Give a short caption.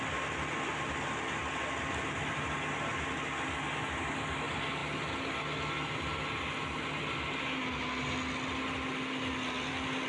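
Diesel engine of an Ajax Argo 2500 self-loading concrete mixer running steadily while the mixer drum turns at the chute.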